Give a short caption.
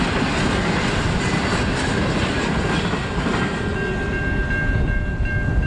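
Freight train wagons rolling past with a steady rumble and rattle of wheels on rail.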